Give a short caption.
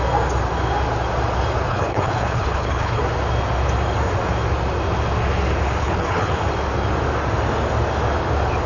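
Steady low outdoor background rumble.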